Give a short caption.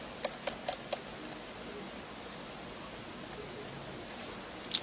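Faber-Castell India ink brush markers being handled and worked on paper: scattered light clicks and taps.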